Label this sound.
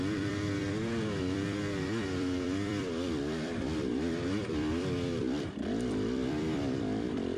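dirt bike engine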